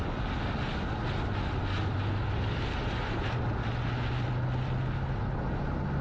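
Car driving fast through a storm, heard from inside the cabin: a steady rush of road, wind and rain noise over the engine, whose low hum climbs a little in pitch through the middle as the car speeds up.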